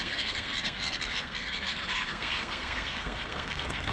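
A feeding flock of gulls calling all at once: many overlapping calls with no break, steady in level.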